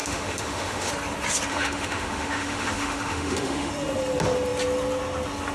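A pack of dogs begging for food, panting, with one dog giving a thin whine in the second half. A single sharp click about two-thirds of the way through, over a steady low hum.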